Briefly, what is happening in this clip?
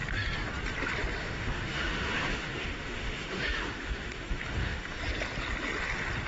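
Whitewater river rushing around a kayak, with irregular splashes and a gusty low wind rumble on the microphone.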